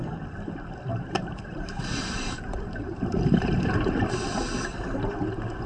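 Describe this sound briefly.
Scuba regulator breathing underwater.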